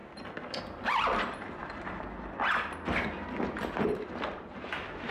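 A cloth duffel bag being packed and handled on a bed: irregular rustles and soft thumps as it is stuffed, zipped and lifted by its straps.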